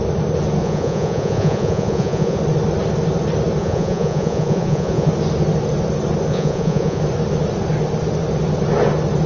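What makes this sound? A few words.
machine hum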